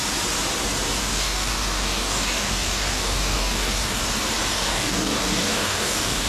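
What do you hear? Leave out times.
Pressure washer spraying water onto a truck.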